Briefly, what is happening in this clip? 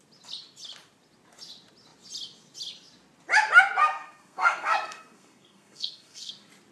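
A dog yapping.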